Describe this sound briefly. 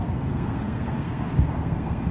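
Road traffic with cars driving past and pulling away.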